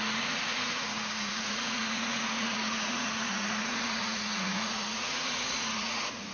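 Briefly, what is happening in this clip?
Pro Stock pulling tractor's diesel engine at full throttle dragging the weight sled.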